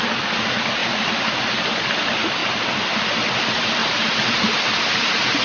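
Small waterfall cascading down stepped rock ledges into a pool: a steady rushing splash of falling water.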